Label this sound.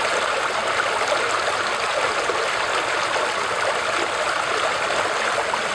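creek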